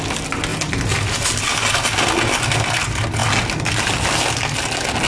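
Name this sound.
plastic wrapper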